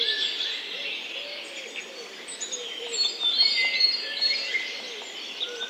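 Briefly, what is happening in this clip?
Songbirds chirping and singing, many short calls and trills overlapping, over a faint outdoor hiss.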